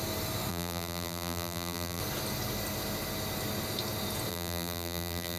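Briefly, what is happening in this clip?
Steady kitchen background of running water with a faint constant hum.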